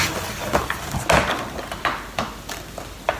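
Paper rustling and small knocks of a hardback book being handled and laid open on a table, with a dozen or so soft clicks, the sharpest a little under one and a half seconds in.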